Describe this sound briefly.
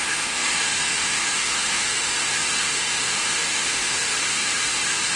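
Metro-North M7 railcar toilet flushing.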